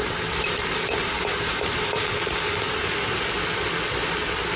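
Light scattered ticks and taps as salt and spices are tipped off a plate onto meat and onion in a stainless steel pot, over a steady hiss.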